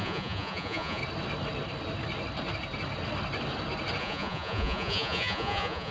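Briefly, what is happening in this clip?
Steady engine and road rumble inside a moving school bus.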